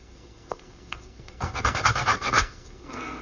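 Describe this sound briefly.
A small flat hand file rasping across the teeth of a laser-cut plywood gear in short bursts of quick strokes with pauses between, cleaning leftover bits off the cut edges.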